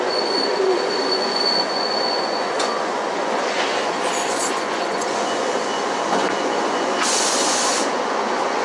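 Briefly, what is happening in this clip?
Interior ride noise of a city transit bus, a steady hum and rumble.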